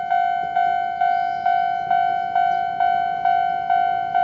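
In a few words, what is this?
crossing bell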